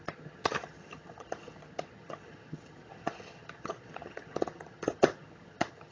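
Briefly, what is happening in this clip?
Plastic pieces of a dog's treat-puzzle toy clicking, clacking and scraping as a dog noses and paws at its lids and sliders to get at hidden treats.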